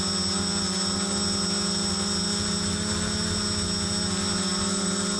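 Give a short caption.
FPV multirotor's electric motors and propellers heard from its onboard camera in flight: a loud, steady whine.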